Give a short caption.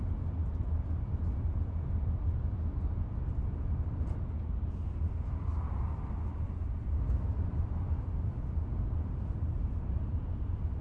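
Steady low rumble of an N700-series Nozomi shinkansen running, heard from inside the passenger car: wheel, track and air noise with no break.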